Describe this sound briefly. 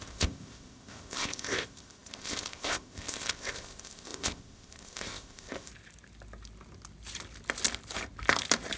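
Glossy slime mixed with foam and glitter being kneaded and squeezed by hand, giving irregular crackling and popping clicks.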